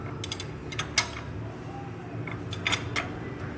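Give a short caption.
Air-cooled VW engine being turned over by hand at the crankshaft pulley, counterclockwise, to bring the next cylinder up for valve adjustment: a handful of sharp metallic clicks from the turning engine, over a steady low hum.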